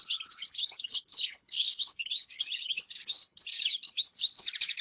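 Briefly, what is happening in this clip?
Several caged finches, European goldfinches among them, singing together: a dense, continuous twittering chorus of fast, high chirps and trills.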